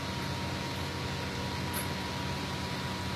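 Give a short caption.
Purse seiner's engine running with a steady low drone and a steady whine on top, unchanged throughout.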